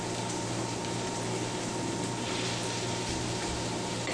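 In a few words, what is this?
spoon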